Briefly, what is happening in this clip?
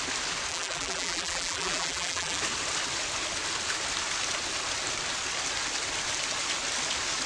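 Pond waterfall running steadily: water spilling down several small rock cascades into a pond, fed by a pump moving about 4,000 gallons an hour, a continuous splashing rush.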